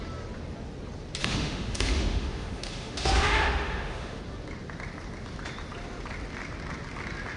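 A kendo exchange: a few sharp knocks about one and a half seconds in, from bamboo shinai striking and feet stamping on the wooden floor, then a loud drawn-out kiai shout just before halfway.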